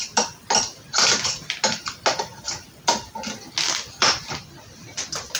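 Small plastic parts of a G.I. Joe Dragonfly helicopter toy clicking and tapping against each other as they are handled and pressed into place: about a dozen irregular sharp clicks.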